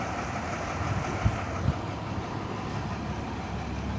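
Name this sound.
truck engine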